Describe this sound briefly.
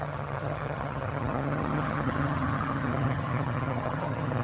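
Steady road traffic noise.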